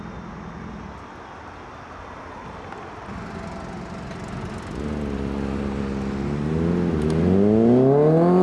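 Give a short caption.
Sport motorcycle engines revving hard.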